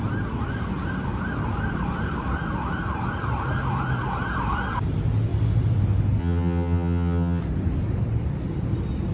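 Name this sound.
traffic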